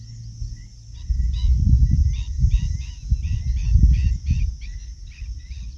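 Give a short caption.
Open-air wetland ambience: many small birds chirping over a steady high insect hiss.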